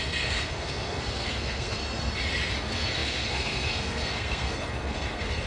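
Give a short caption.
Cars of a heavy Union Pacific freight work train rolling steadily across a steel trestle on a steep downgrade, wheels clicking over the rail and squealing high-pitched.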